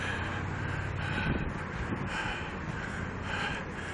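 City street traffic: a steady low rumble of engines and passing vehicles, with a fainter higher sound recurring about once a second.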